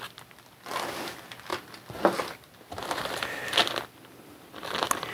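Clear plastic packaging bags crinkling and rustling as they are handled, in short irregular bursts with brief pauses between.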